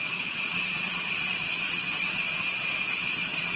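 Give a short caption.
Large sawmill band saw ripping lengthwise through a neem log: a steady, unbroken high-pitched whine with the hiss of the blade cutting.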